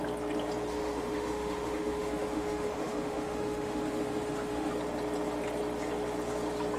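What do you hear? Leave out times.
Home aquarium filter running: water trickling and splashing steadily into the tank, over a steady pump motor hum.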